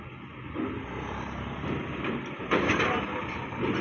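Diesel engine of a coach bus running as the bus drives off a ferry ramp and passes close by, with a short louder burst of noise about three seconds in.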